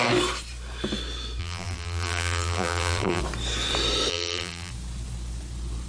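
DeWalt DW309 reciprocating saw's motor running with a steady whine, winding down under half a second in as the trigger is let go. After that it is quiet, with a low hum and a few small clicks, one sharper about three seconds in. The motor spins but the blade clamp doesn't move, which the owner takes for something broken in the saw.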